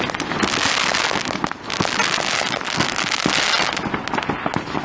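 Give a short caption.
Fireworks display: a rapid, irregular run of bangs from bursting shells, with several stretches of dense crackling.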